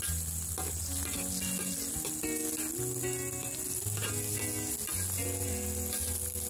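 A metal ladle stirring and scraping through shredded cassava leaves and pork rind crackers in an aluminium wok, clicking against the pan at irregular intervals, over a steady hiss of the simmering liquid.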